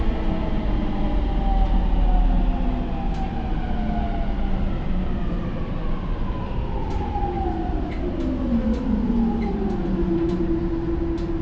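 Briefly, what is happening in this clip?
Mitsubishi IGBT VVVF inverter and traction motors of a JR E231-800 series electric train, heard inside the motor car over wheel-on-rail rumble.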